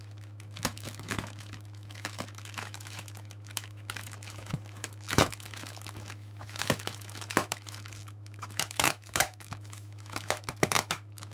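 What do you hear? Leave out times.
Clear plastic air-column packaging bag crinkling and crackling as it is handled and pulled open.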